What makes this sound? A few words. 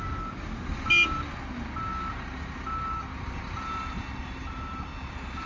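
reversing alarm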